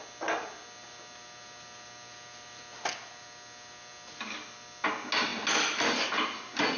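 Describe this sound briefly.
Metal clinks and knocks of a steel connecting rod and fittings being handled on a shop press: a few scattered knocks.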